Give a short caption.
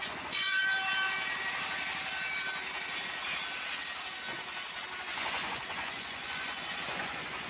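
Homemade band sawmill running with its blade ripping through teak, a steady loud sawing noise.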